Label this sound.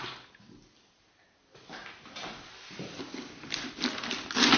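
blender jar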